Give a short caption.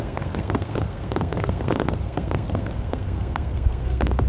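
Rain falling.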